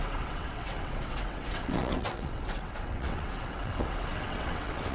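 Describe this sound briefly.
A vehicle driving on a rough, bumpy road: a steady engine and road rumble with frequent knocks and rattles.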